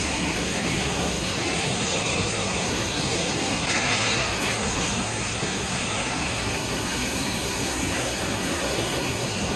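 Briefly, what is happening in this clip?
TIG welding the capping pass on a stainless steel pipe joint: a steady hiss amid continuous workshop noise, with faint high squealing tones.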